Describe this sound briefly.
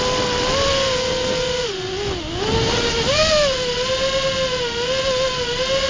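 FPV quadcopter's brushless motors whining, the pitch rising and falling continually with the throttle.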